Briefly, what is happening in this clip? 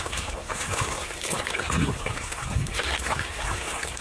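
Hands digging and scooping through wet mud and shallow water, with irregular squelching and splashing.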